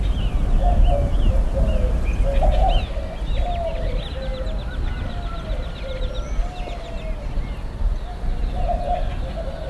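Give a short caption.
Morning birdsong: many birds chirping, warbling and trilling, over a steady low rumble.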